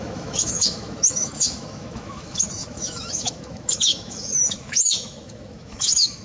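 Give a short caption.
Baby monkey's shrill distress squeals, short rising-and-falling cries repeated in quick runs while the mother holds and handles it.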